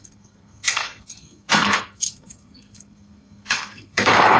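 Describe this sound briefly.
Shelled red-skinned groundnuts rattling and clicking against a stainless steel tray as hands sort through them: a few short clatters.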